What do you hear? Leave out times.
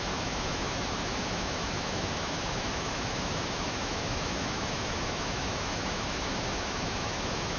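TV static: a steady, even hiss of noise, brightest in the treble, holding one level throughout.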